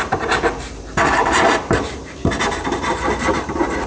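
Pen writing on paper: a run of short, irregular scratching strokes, the longest just after a second in.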